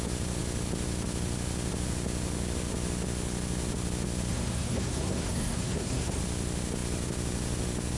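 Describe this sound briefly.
Steady electrical hum with hiss and faint crackle: the noise of a tape copy's audio track, with no sound of the game itself.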